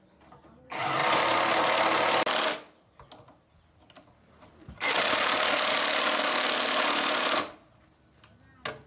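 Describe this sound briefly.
Power tool run in three bursts, a steady hiss over a motor hum.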